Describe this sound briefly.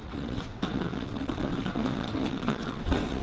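Wheels of a rolling suitcase running over a concrete walk, a rough continuous rumble with sharp clicks here and there.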